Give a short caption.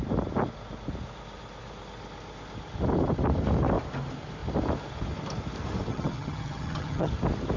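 Diesel engines of Volvo crawler excavators running steadily.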